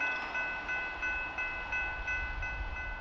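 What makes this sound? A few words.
crossing bell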